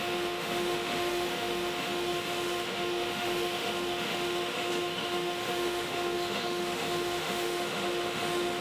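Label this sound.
bandsaw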